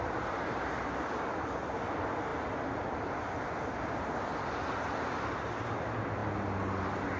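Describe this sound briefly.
Continuous motorway traffic: cars passing at speed on both carriageways, their tyre noise merging into a steady wash.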